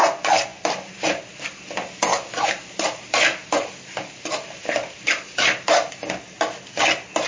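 Metal spoon scraping and stirring scrambled-egg masala around a metal pan in quick repeated strokes, about three a second, as the egg is fried until it turns crumbly.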